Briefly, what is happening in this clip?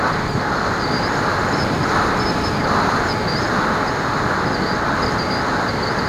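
Steady wind and airflow rushing over the onboard camera of a Bixler RC foam plane in flight, with the even hum of its electric motor and propeller.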